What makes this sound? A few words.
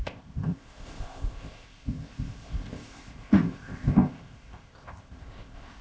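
knocking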